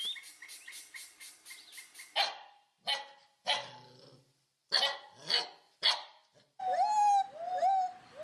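A woodpecker in its nest hole gives a rapid run of high ticking calls with rising squeaks. Then puppies bark and yip, about six short barks. Then gibbons call loudly in repeated whoops that rise sharply and slide down again.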